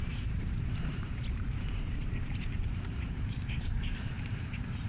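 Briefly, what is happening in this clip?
Insects chirring steadily in one high, unbroken tone over a low rumble.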